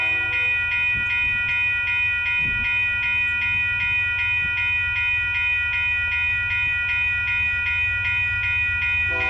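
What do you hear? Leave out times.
Multi-tone air horn of a CP GE AC4400CWM diesel locomotive leading an empty coal train.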